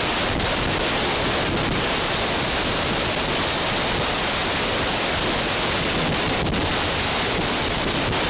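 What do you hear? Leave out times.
Loud, steady wind rush on the microphone of a motorcycle travelling at highway speed.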